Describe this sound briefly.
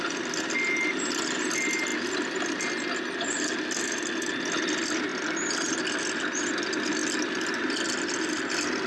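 Simulated diesel engine sound running steadily from radio-controlled scale construction models, a Liebherr tracked loader and a Mercedes tipper truck.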